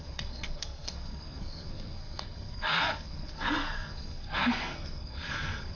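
Steady high insect chirring with a few light clicks in the first half, then four short breathy bursts about a second apart in the second half.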